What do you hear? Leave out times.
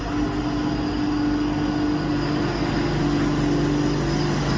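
Hino truck's diesel engine pulling.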